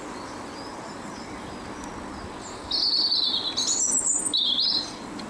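A songbird singing: a quick run of three or four short, high phrases starting about halfway through, over faint steady outdoor background noise.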